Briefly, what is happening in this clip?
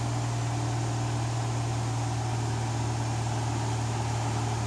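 1998 Oldsmobile Bravada's 4.3-litre V6 held steady at raised revs, about 2,000 to 2,500 rpm, with one even note.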